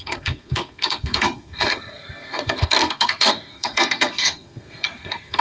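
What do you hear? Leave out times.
Irregular clicks and light knocks of plastic and metal parts being worked into place by hand inside a Xerox WorkCentre 5855 copier's scanner unit.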